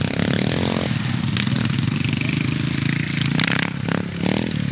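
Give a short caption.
Vintage CCM scrambles motorcycle running as it is ridden around the track.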